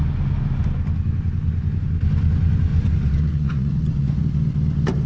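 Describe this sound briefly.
Motorcycle engine running steadily while riding, with road and wind hiss.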